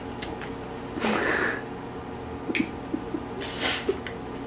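A person's two loud, unpitched breaths, about half a second each and a couple of seconds apart, with a few faint mouth clicks between them, while forcing down a tablespoon of honey mustard that she finds disgusting.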